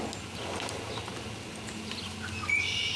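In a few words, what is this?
horse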